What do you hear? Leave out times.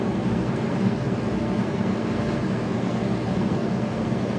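A steady, unchanging machine hum. It is an even drone with no clicks or breaks.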